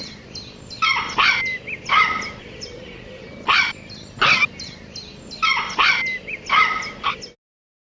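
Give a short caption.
A dog barking in short bursts.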